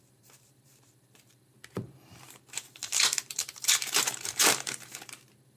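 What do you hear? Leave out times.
Trading-card pack wrappers from 2024 Topps Heritage Baseball being torn open and crinkled by hand, in two bouts.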